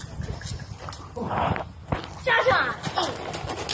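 Hoofbeats of a pony walking on gravel, a few scattered knocks, with faint voices in between.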